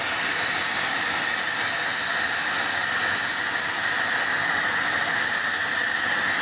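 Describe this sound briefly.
Plasma torch of an Apmekanic SP1530 CNC cutting machine cutting through steel plate.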